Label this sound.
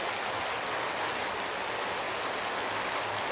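firecrackers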